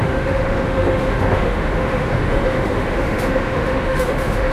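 Inside a British Rail Class 319 electric multiple unit running between stations: a steady rumble of wheels on rail under a constant hum, with a few faint ticks near the end.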